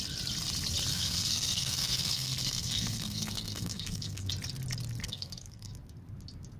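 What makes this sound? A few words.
frying oil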